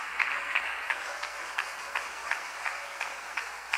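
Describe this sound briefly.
Church congregation applauding.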